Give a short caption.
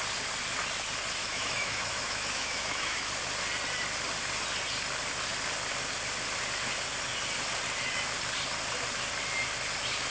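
Waterfall rushing with a steady hiss of falling water.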